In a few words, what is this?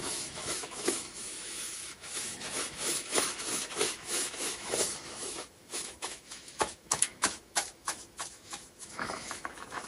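paintbrush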